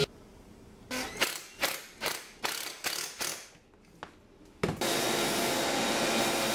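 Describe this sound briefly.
Table saw running with a steady blade note, with the louder noise of the blade cutting 2x4 stock over several passes.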